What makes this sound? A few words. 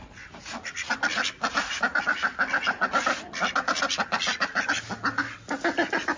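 chicken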